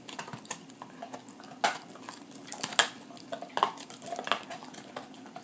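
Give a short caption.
A golden retriever gnawing a raw beef rib bone: irregular chewing with sharp crunches and clicks of teeth on bone.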